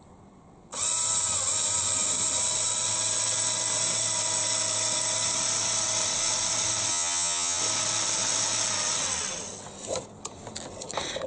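Small 6 V geared DC motor spinning the plastic track drive gear wheel on its first test run, with no track fitted. It starts suddenly about a second in, runs with a steady high whine for about eight seconds, then fades out, followed by a few handling clicks.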